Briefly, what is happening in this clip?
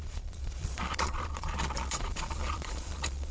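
Scattered light clicks and taps of hands handling a plastic wall outlet and bending a copper ground wire onto its ground screw, with a screwdriver working the screw.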